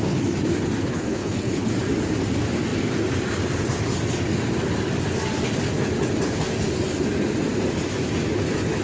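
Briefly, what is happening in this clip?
Mixed freight train cars (tank cars, boxcars, hoppers) rolling past on steel wheels: a loud, steady rolling noise of wheels on rail.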